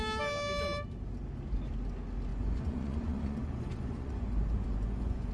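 Fire truck's two-tone warning siren giving a low note then a high note, stopping about half a second in. The truck's engine and road rumble are heard inside the cab after that, until the sound cuts off abruptly near the end.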